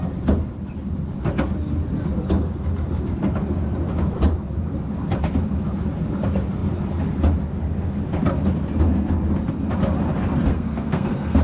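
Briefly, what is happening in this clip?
Miniature railway train running along its track: a steady rumble with frequent clicks of the wheels over the rail joints.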